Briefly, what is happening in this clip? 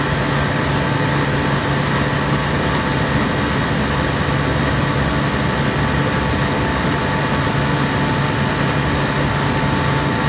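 A compressor running steadily, a constant mechanical hum with a low drone and a few fixed higher tones.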